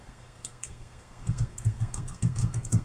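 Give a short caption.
Typing on a computer keyboard: a few scattered keystrokes.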